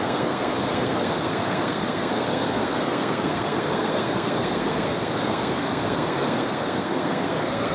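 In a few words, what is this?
rushing water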